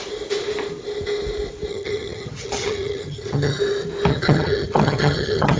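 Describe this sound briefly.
Cretors vertical oscillating model steam engine running slowly on low-pressure compressed air, puffing its exhaust in a steady rhythm through a copper-vase chuff enhancer, with a steady hiss of air.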